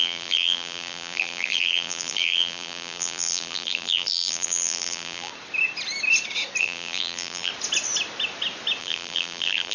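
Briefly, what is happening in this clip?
Birds chirping and singing: many short calls and quick trills, several overlapping at times.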